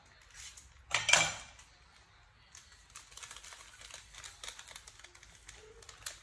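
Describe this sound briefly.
Light clicks and taps of kitchen handling around a plastic food container as raw fish is seasoned.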